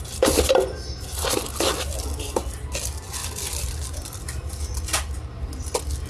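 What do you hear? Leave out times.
Small objects being handled close by: rustling and tearing of packaging with scattered light knocks and clinks.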